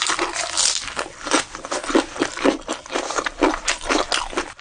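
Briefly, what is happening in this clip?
Close-miked chewing of a lettuce wrap of grilled webfoot octopus in sauce.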